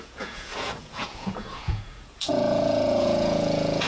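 Light handling clicks, then a small airbrush air compressor switches on with a click about two and a half seconds in and runs steadily, with one more sharp click about a second and a half later.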